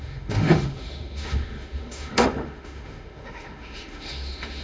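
Handling noise from a hand-held phone being carried: a low rumble with two loud rubbing knocks, about half a second in and again about two seconds in. Faint bird chirps come in near the end.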